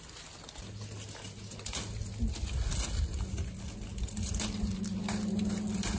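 Tea bush foliage rustling, with scattered faint snaps and clicks as large tea leaves are plucked by hand. A low steady hum comes in about half a second in and keeps on.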